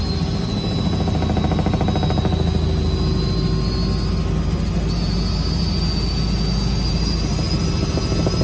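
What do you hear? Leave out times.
Helicopter in flight heard from inside the cockpit: a steady, loud engine and rotor drone.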